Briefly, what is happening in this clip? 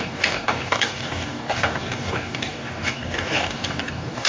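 Plastic paper-width guides of an inkjet printer's paper tray clicking faintly as they are slid into place.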